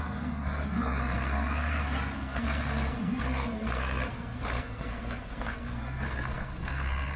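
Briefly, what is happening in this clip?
Zetor tractor's diesel engine running loud and steady, with small rises and dips in level.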